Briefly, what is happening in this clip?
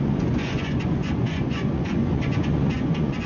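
Airliner cabin roar in flight, steady and loud, with creaking and clicking from somewhere in the cabin during mild turbulence.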